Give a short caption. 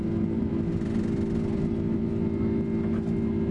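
Boeing 777's jet engines at takeoff power heard inside the cabin as the airliner climbs out after takeoff: a loud, steady rushing noise with several steady hums on top.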